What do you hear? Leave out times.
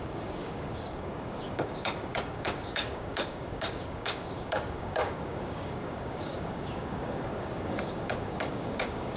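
Hammer driving a nail into a wooden fence rail.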